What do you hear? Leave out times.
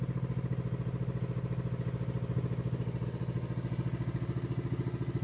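Engine of a small outrigger fishing boat running steadily under way, with a fast, even throbbing beat.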